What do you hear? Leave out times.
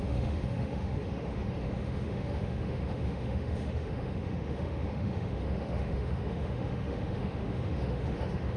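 Scania V8 truck engine running at low road speed, a steady low drone heard from the cab.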